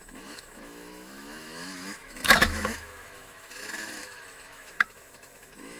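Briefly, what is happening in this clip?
Fantic 50 Scuderia's small two-stroke engine revving up and down in repeated rising and falling sweeps while riding a dirt trail. Several sharp knocks cut in.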